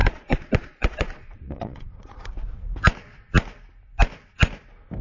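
CZ Shadow 2 9mm pistol firing during a practical-shooting stage run: three fast pairs of shots in the first second or so, then, after a pause of about two seconds, four more shots roughly half a second apart.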